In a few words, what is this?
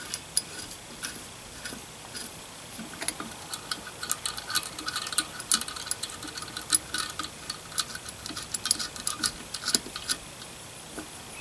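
wrench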